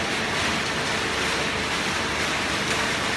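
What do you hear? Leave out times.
Horizontal hydraulic baler running.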